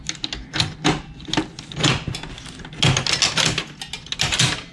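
Irregular clicks and light knocks of an HP LaserJet 4250 printer's swing plate assembly, a metal bracket carrying plastic gears, being worked at an angle into its hole in the printer's sheet-metal frame. The clicks come in uneven runs, loudest in the second half.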